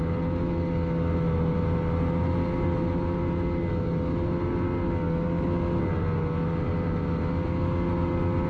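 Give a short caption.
Snowmobile engine running at high, steady revs under load through deep powder.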